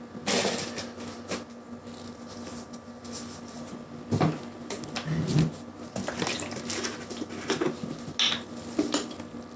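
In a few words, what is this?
packaging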